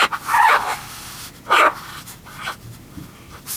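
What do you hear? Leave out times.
Tombow dual brush pen's brush tip drawn across paper in lettering strokes.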